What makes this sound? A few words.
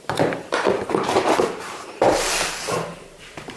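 pizza box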